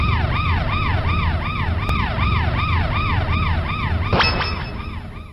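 Siren with a rapid rise-and-fall wail, about two and a half sweeps a second, over a steady low rumble. A metallic clang rings out about four and a half seconds in, and the siren fades away at the end.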